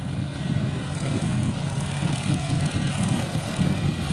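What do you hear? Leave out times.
Ferrari Cobram 65 RS compact tractor's engine running steadily under load while its rear slasher mower cuts long dry grass.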